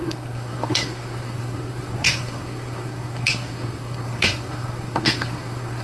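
Keys on an Acer TravelMate P453 laptop keyboard pressed one at a time: about five sharp single clicks roughly a second apart, with a few fainter taps in between.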